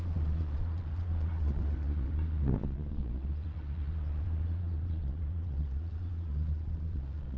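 Steady low drone of a moored trawler's machinery running, with one short knock about two and a half seconds in.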